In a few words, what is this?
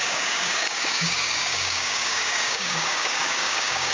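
coconut grinding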